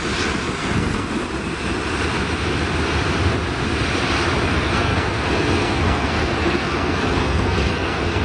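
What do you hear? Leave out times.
Jet aircraft engines at take-off power, a steady loud noise as the jet rolls down the runway and climbs away, with gusty wind buffeting the microphone.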